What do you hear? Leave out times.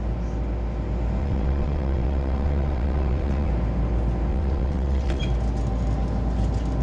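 MTR M-Train cabin noise.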